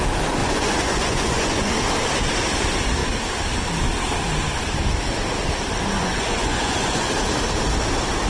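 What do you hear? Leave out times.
Steady rush of wind and surf, with wind buffeting the microphone in an uneven low rumble.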